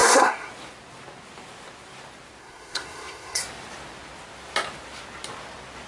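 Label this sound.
dog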